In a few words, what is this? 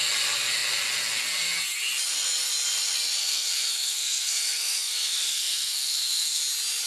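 angle grinder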